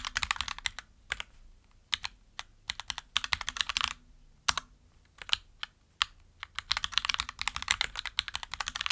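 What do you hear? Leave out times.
Mechanical keyboard with Gateron Oil King v2 linear switches being typed on, keystrokes coming in quick runs of clacks separated by short pauses.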